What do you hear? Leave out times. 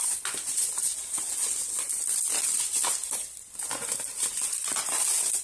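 Bubble wrap and plastic packaging crinkling and rustling as it is handled and pulled off a box, with irregular crackles that grow louder in several spells.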